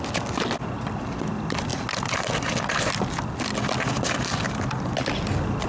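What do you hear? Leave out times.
Live sound of softball ground-ball practice on a dirt infield.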